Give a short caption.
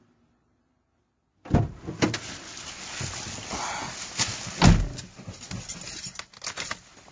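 Irregular jangling, clattering and clicking, like keys and objects being handled.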